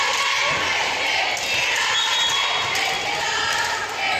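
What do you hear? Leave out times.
Volleyball being played in an echoing gymnasium: the ball thuds on hands and bounces on the hardwood floor, among players' calls and spectators' chatter.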